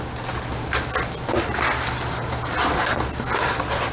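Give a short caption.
Cardboard box, its inserts and plastic wrap being handled as a speaker is packed back in and the flaps folded.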